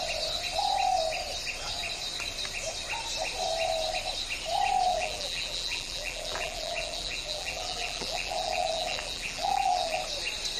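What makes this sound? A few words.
bird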